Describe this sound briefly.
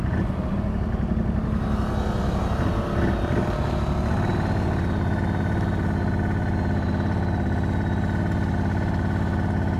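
Big-bore V-twin ATV engines running.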